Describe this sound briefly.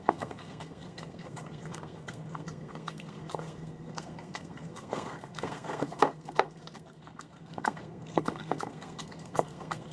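A dog eating wet, sloppy food from a plastic bowl: continual wet chewing and smacking, with bursts of louder clicks as it bites and gulps.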